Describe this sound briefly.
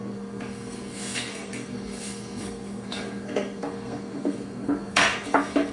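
Flush cutters snipping the leads of freshly soldered capacitors off a small circuit board.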